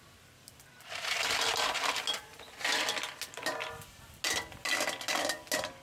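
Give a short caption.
Field snails tumbling into an iron wok, their shells clattering and clinking against the metal in a run of sharp knocks.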